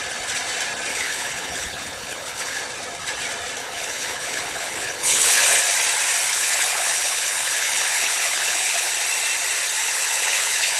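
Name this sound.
woodworking machine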